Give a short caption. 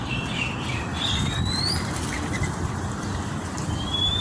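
A murai (magpie-robin) calling: a series of about a dozen short, rising whistles at irregular spacing.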